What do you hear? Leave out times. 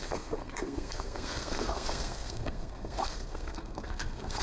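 Close-up chewing and biting of a soft, filled mochi pastry, with many small sharp mouth clicks.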